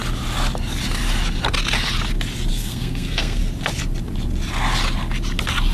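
A softcover picture book being opened and its pages turned and pressed flat by hand: paper rustling and crinkling, with a few sharp little clicks and taps.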